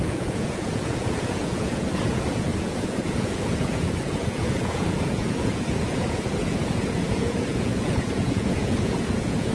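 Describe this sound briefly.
Waterfall pouring into a rocky stream: a steady, even rush of falling and tumbling water that does not change.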